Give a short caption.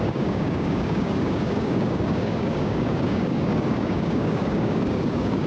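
Steady rush of wind and road noise from a car driving along at speed, with wind buffeting the microphone.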